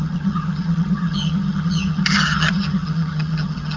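A steady low hum under a few faint, short high chirps, with a brief rustling clatter a little over two seconds in.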